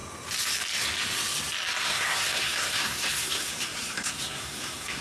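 Sizzling from a hot frying pan on a gas stove. It starts suddenly about half a second in, comes back louder just before two seconds, then slowly dies down.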